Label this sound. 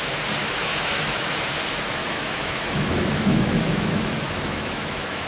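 thunderstorm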